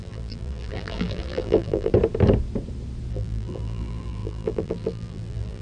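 Knocking and clattering on a kayak as a netted fish is handled in a landing net to free the hook, with a burst of several sharp knocks about two seconds in and a few lighter clicks later; a steady low rumble runs underneath.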